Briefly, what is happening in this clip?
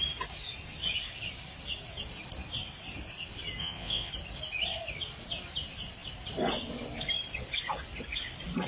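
Morning forest ambience: a steady high insect drone with many short bird chirps and calls throughout, and a few faint knocks here and there.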